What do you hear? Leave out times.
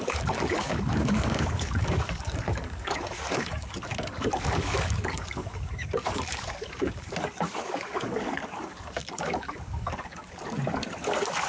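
Water lapping and splashing against the hull of a small fishing boat.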